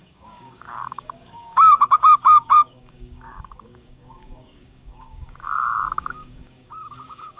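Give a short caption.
Zebra dove (perkutut) cooing.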